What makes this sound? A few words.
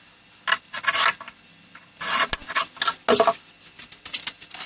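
handling noise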